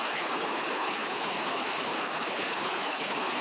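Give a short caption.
Fils river in flood: fast, muddy high water rushing and churning over a weir, a steady, unbroken rush of water.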